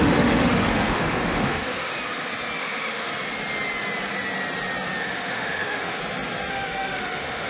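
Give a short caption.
Homemade jet (gas turbine) engine running with a loud, dense roar.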